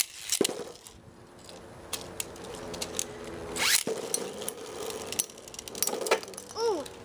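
Beyblade spinning tops launched into a plastic stadium. Two rising, zipper-like ripcord pulls come about half a second and four seconds in, then the tops whir steadily in the bowl with scattered sharp clicks as they strike each other and the walls.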